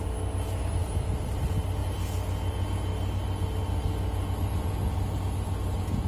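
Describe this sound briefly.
John Deere 240D excavator's diesel engine running steadily under load, with a steady whine above it, as the excavator lifts a combine by a chain.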